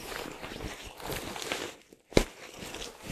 me playing with and unzipping a woven nylon bag(at least i think its nylon). i unzip and zip the bag a few times in this sound. this was recorded at my desk.